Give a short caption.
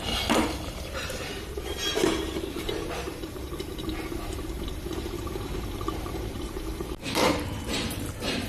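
Cookware knocks.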